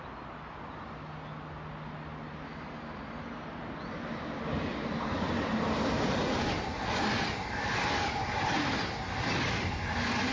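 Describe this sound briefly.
A Swiss electric passenger train, a red SBB locomotive with double-deck coaches, approaches and runs through a station at speed.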